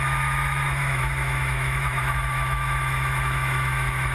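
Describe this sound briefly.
BMW sport motorcycle engine heard from an onboard camera over steady wind rush.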